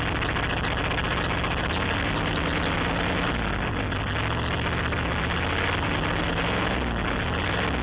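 Chevy Scottsdale pickup's 350 V8 idling loud and steady, its exhaust open because the pipe has rusted off at the Y-pipe, so it runs as a straight pipe.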